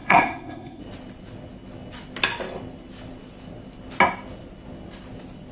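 A kitchen utensil knocking three times against a dish, about two seconds apart, the first the loudest, as mascarpone cream is shaken off onto the biscuits.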